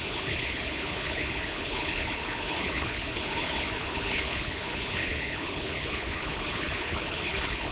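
Coal train hopper wagons rolling past, a steady rumble of steel wheels on the rails.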